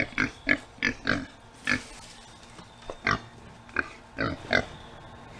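Pigs grunting: a dozen or so short grunts at irregular spacing.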